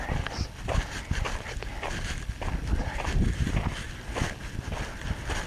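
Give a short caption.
Footsteps crunching on gravel, a steady walking pace with irregular crunches.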